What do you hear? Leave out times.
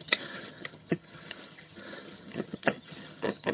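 Clicks and knocks of a cartridge oil filter housing being handled and screwed back together after a new filter cartridge is fitted.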